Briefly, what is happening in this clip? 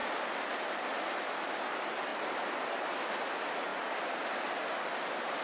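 Ocean surf on a rocky coast: an even, steady wash with very little rise and fall.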